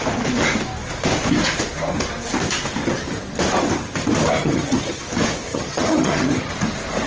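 Muay Thai pad work: gloved punches, kicks and knees smacking into handheld Thai pads in irregular strikes, several in quick succession at times, with short hard exhalations from the fighters.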